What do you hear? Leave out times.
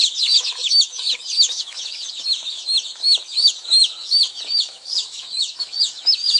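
A brooder full of two-day-old chicks, about eighty of them, peeping constantly: many high-pitched chirps overlapping in a dense, unbroken chorus.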